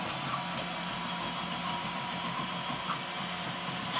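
Home-built Smartrap-style 3D printer running a print: its stepper motors hum steadily, with low tones that shift and break off as the axes move.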